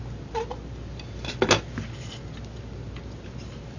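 Hands handling and opening a small clear plastic card case: a few faint clicks and scrapes of hard plastic, the sharpest about one and a half seconds in.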